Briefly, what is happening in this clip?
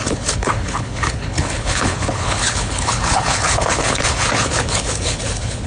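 Rustling and crinkling of a rolled diamond-painting canvas and its paper wrap being handled and unrolled, in irregular crackles and rubs.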